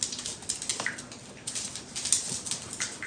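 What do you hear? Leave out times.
Two small dogs play-fighting on a hard floor: quiet, irregular clicking and scratching of claws scrabbling and scuffling on the floor as they wrestle.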